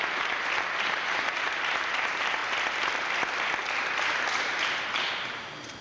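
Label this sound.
crowd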